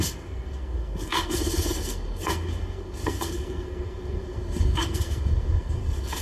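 Kitchen knife cutting a lemon on a wooden chopping board: about six sharp knocks of the blade against the board, irregularly spaced, the loudest about a second in.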